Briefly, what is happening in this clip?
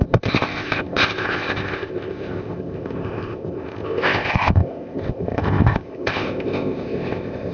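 River water gurgling and rushing around a camera held underwater, the sound muffled and rising and falling unevenly, with scattered sharp knocks and scrapes as it moves over the gravel bed.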